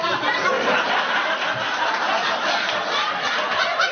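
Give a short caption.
Audience laughing, mixed with overlapping voices and shouts.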